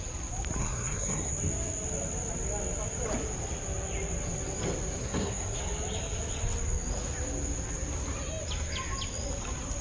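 Insects keeping up one steady, high-pitched drone over quiet pondside ambience, with a few faint bird chirps.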